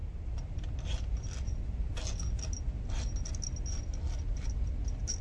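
Light metallic clicks and clinks of a hand tool and small bolts as the bolts holding the camshaft hub cover are undone, with a run of quick ticks about three and a half seconds in.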